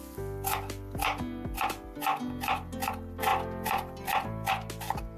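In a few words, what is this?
frying pan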